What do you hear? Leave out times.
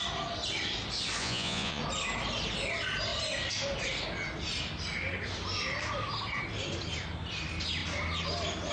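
Wild birds calling and chirping in many short, overlapping calls.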